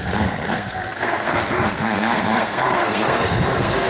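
Corded electric string trimmer running, its motor pitch rising and falling as the line cuts into the plants.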